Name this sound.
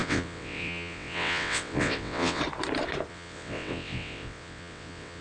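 makeup handling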